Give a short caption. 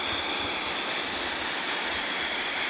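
The twin 3D-printed ducted fans of an RC airboat, driven by 2200 kV brushless motors, give a few short, muffled pulses.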